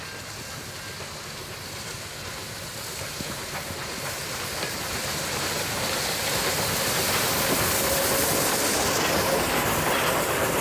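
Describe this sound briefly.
Ex-Victorian Railways J class 2-8-0 steam locomotive J549, running light engine with its tender and no carriages, approaching and passing on the rails.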